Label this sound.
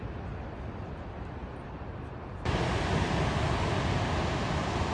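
surf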